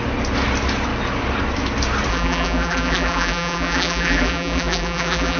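Water from a hand-held shower spraying onto a dog's coat and the stainless steel wire cage: a steady spray with scattered drops ticking.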